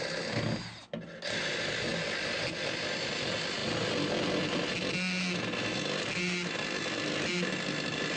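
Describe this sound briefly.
Cordless DeWalt drill with a half-inch bit boring out the choke-cable hole in a lawn tractor's dash, running loud and almost without a break, with two short stops.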